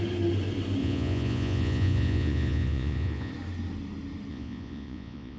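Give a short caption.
Two coupled DB class 648 (Alstom LINT 41) diesel multiple units pulling away past the platform, their diesel engines running with a steady low drone.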